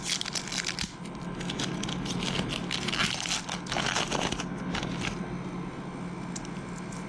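Foil wrapper of a 2012 Topps football card pack being torn open and crinkled by hand, crackling in short irregular spurts and stopping about four and a half seconds in.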